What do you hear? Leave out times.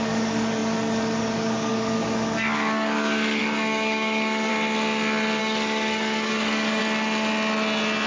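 Thickness planer running with a steady motor and cutterhead hum.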